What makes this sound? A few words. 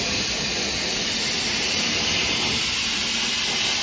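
steam locomotive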